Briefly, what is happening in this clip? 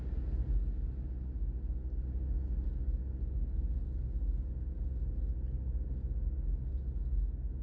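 Car driving on a paved highway, heard from inside the cabin: a steady low rumble of engine and tyres.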